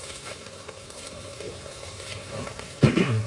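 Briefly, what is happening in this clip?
Fajita meat sizzling steadily in a frying pan.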